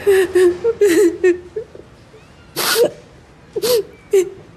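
A woman sobbing: short, high whimpering cries broken by sharp gasping breaths, about five in a few seconds.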